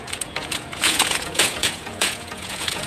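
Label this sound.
breaking plant stalks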